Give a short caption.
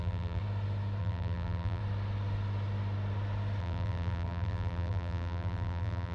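International Harvester 1566's turbocharged DT-436 six-cylinder diesel running steadily under load while pulling a disk harrow through plowed ground.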